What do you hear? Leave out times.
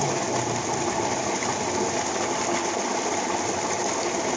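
Sunsun CEF 26000 L/h submersible pond pump running at full flow, a thick jet of water gushing from its 3-inch elbow outlet and splashing steadily into the pond.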